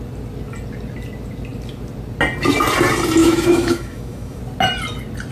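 Apple cider vinegar poured from a plastic bottle into a measuring cup, a splashing pour lasting about a second and a half, about two and a half seconds in. A single sharp knock follows about a second later.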